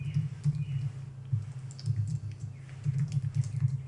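Typing on a computer keyboard: an irregular run of key clicks with low thuds as the keys are struck.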